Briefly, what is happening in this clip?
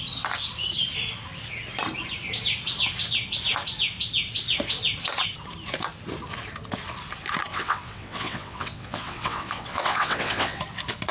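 Hand kneading wet atta dough in a steel bowl.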